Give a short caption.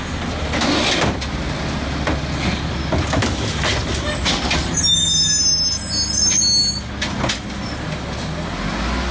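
Peterbilt garbage truck with an Amrep automated side-loader arm running at the curb while it empties carts: a steady low diesel hum with repeated knocks and bangs of carts being tipped and trash falling into the hopper.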